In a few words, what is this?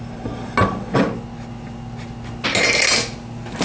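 bench vise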